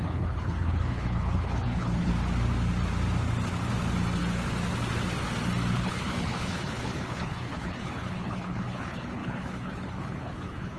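Street traffic: a steady low engine rumble with road noise, slowly getting quieter toward the end.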